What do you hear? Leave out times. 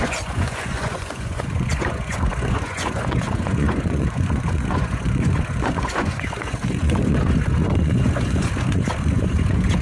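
Wind buffeting a chest-mounted phone's microphone on a fast mountain-bike descent, with tyres running over dirt and frequent clicks and rattles from a Canyon Spectral full-suspension mountain bike over bumps.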